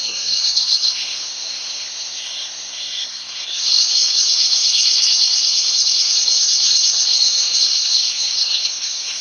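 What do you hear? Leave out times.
Steady shrill insect chorus.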